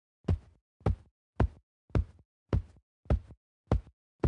Beating Pillow Backed by Wooden Panel with Closed Fist
Recording of me beating a pillow backed by a wooden panel with a closed fist, as though someone is beating their chest.
Mid frequency fabric rustle, low-mid frequency and bass thuds.
Recorded with an Aston Origin condenser microphone.
Corrective Eq performed.
thudding, beating, panelling, panel